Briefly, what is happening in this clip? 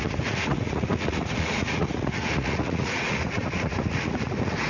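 Steady running noise and wind rush of a moving vehicle heard through an open window, with wind buffeting the microphone and small irregular knocks throughout.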